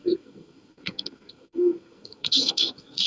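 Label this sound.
clicking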